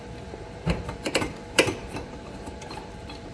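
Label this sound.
hand tools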